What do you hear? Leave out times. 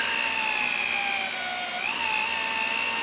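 Electric drill spinning a long cork reamer while a cork grip is worked along it to open up the bore.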